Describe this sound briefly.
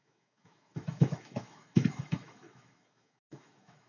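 Typing on a computer keyboard: about five short bursts of rapid keystrokes.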